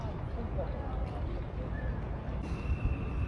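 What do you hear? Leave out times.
Outdoor walking ambience: a steady low wind rumble on the microphone, with passers-by talking now and then.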